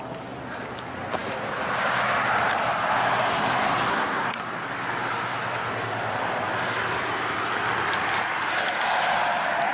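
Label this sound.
car engine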